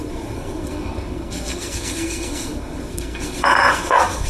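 Two short clinks of kitchenware against a bowl, about half a second apart, near the end, over faint room noise.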